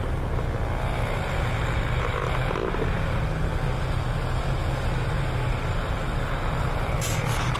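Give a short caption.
Steady outdoor background rumble and hiss.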